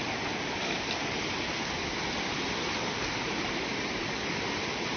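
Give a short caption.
Fast-flowing river rushing steadily, a constant hiss of moving water.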